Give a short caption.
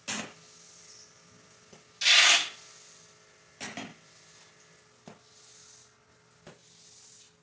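Floor squeegee being pushed through muddy water on a tiled floor: a few short scrapes and knocks as the blade is set down and dragged.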